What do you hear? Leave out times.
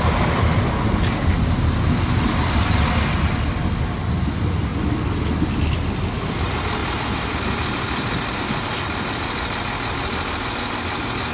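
Irish Rail 22000 Class diesel multiple unit running past along the platform.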